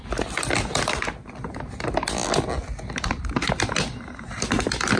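Fingers picking and pulling at the tear strip on a plastic food pouch: irregular small clicks and crinkles of the packaging.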